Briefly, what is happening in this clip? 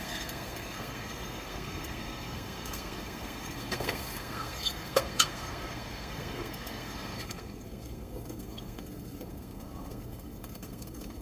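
Metal spoon stirring, scraping and clinking against a stainless steel saucepan while meatballs in tomato sauce are spooned out. The first part is quieter with a faint steady hiss.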